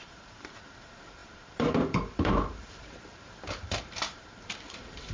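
Hard plastic parts of a Makita cordless stick vacuum being handled with the motor off: a quick clatter of clicks and knocks a little over one and a half seconds in, then a few lighter clicks and taps.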